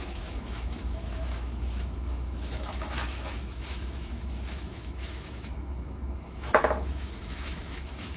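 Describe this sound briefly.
Light handling noise of a plastic-bagged microscope lens being taken from polystyrene foam packaging, with occasional rustles over a low steady hum.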